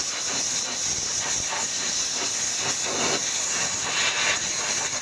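Aerosol cleaner can spraying in one long, unbroken hiss, washing oil residue off the rear differential around the half-shaft seal.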